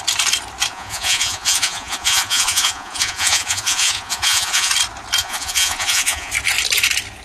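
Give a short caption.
A toy fishing game running, its rotating plastic board and the fish mouths opening and shutting giving a fast, continuous clicking and rattling of small plastic parts.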